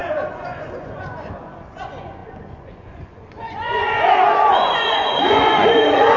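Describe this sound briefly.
Football players and coaches shouting across the pitch, with the occasional thud of the ball being kicked.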